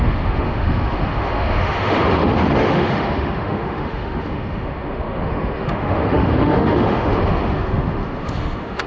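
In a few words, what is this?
sea waves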